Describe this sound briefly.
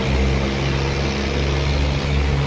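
Diesel tractor engine running steadily and loud, with a deep, evenly pulsing throb.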